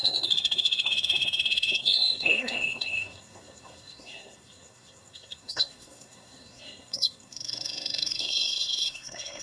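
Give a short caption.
Yellow domestic canary singing.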